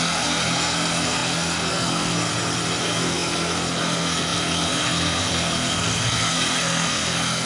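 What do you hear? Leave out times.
Double-spindle CNC wood lathe turning two wooden spindles at once: a steady hiss of the cutters shaving the wood over a low, even machine hum.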